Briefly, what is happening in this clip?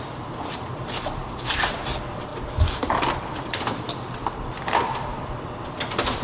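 Scattered knocks, taps and footsteps on a concrete floor as a person handles a car's front bumper.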